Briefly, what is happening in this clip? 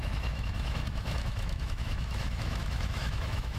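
Vintage tractor engine running steadily under load while pulling a mounted plough through stubble.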